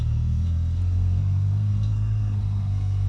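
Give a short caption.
Volkswagen Saveiro pickup driving slowly: a steady low engine and road rumble heard from inside the cab.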